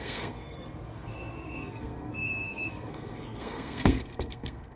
Sound effects > Objects / House appliances
Mario's Italian Restaurant door opening, squeaking and closing. Exterior perspective.